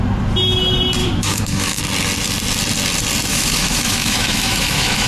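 Stick (manual arc) welding on a steel truck brake drum: the arc's crackling sizzle starts about one and a half seconds in and carries on steadily. A steady low hum runs underneath.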